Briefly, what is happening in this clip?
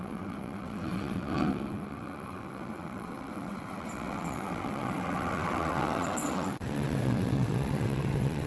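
Heavy diesel trucks running on the road.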